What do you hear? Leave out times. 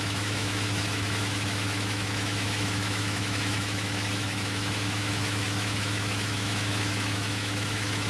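Bristol Hercules fourteen-cylinder, double-row sleeve-valve radial aero engine running steadily with its propeller turning, a deep even drone.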